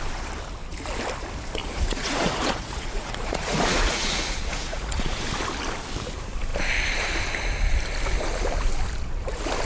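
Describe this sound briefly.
Wind gusting over the microphone with a deep rumble, along with water washing at the riverbank.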